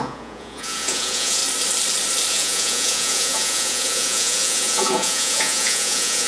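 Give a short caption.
Dishes being hand-washed at a kitchen sink. A few clinks and knocks of a glass pot lid and dish come first.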